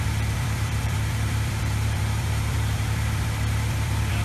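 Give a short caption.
Cessna 180 Skywagon's Continental O-470 six-cylinder engine and propeller running steadily in flight, heard from inside the cabin as an even, unchanging drone.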